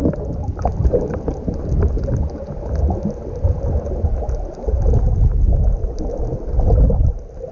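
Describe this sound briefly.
Wind and sloshing water on an action camera's microphone at the surface.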